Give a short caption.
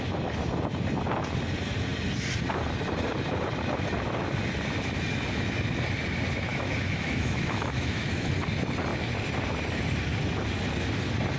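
Freight train of covered hopper wagons rolling out of a station: a steady rumble of steel wheels on rail, with occasional faint clicks over the rail joints.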